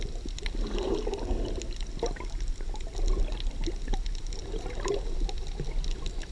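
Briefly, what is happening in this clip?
Water heard from just below the surface: muffled, irregular sloshing and gurgling, rising and falling, with a few sharp knocks.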